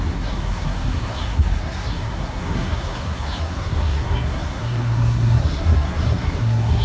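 Small birds chirping, short high chirps about once a second, some in quick pairs, over a steady low rumble.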